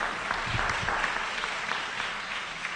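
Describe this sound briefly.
Audience applauding.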